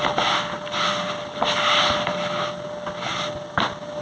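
Hands squeezing and kneading a shaggy flour-and-warm-water bread dough in a basin: soft, irregular squishing and rubbing as the water is worked in to bring the dough together. A single sharp click sounds near the end.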